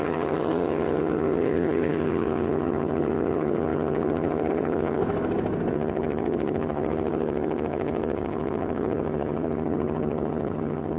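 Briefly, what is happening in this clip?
Robinson R66 helicopter's Rolls-Royce RR300 turboshaft and main rotor running as it hovers and sets down on its skids.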